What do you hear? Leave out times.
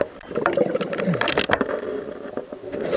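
Scuba diver breathing underwater through a regulator.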